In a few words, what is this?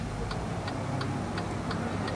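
clock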